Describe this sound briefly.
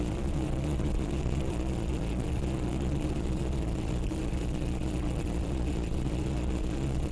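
An RC airplane's electric motor and propeller droning steadily under wind rush.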